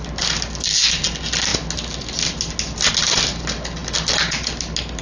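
A trading card booster pack wrapper being torn and worked open by hand: a series of short crinkling, tearing rustles, the loudest about a second in and about three seconds in.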